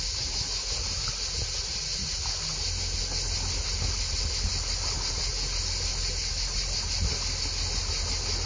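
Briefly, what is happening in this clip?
Cicadas singing in one steady, unbroken high-pitched chorus, over the low, even hum of the canal boat's engine.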